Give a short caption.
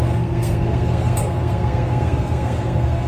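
A steady low mechanical hum, like a kitchen appliance running, fills the room, with faint scattered clicks of a spoon against a mixing bowl.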